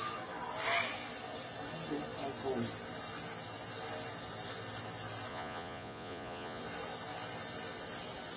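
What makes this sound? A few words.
insects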